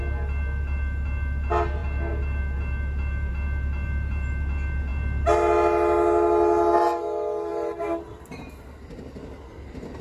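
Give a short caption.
Amtrak Surfliner train sounding its horn in the standard grade-crossing pattern: two long blasts, a short one and a final long one, the last the loudest.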